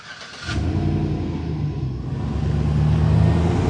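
Chevrolet Silverado pickup's engine running as the truck drives toward the camera, growing steadily louder as it nears.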